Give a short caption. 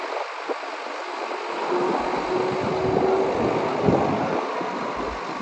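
Steady engine roar.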